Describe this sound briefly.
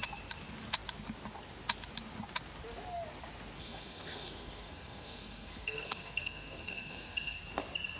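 Steady, high-pitched forest insect chorus.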